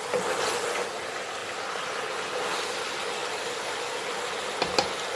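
Pork, onion and carrot stir-fry sizzling in a stainless steel pot, a steady hiss, while it is stirred with a wooden spoon. The spoon knocks twice against the pot near the end.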